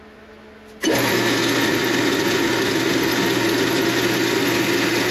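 Drill press switching on abruptly about a second in and running steadily, its 3/32 inch twist bit cutting into the soft cast iron body of a Stanley 101 plane and throwing off iron chips.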